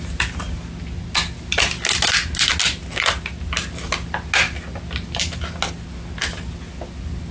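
Plastic snack wrapper and clear plastic tray crinkling and crackling as a packaged cookie is unwrapped by hand: scattered sharp crackles, thickest about two seconds in, with a louder crack about four seconds in.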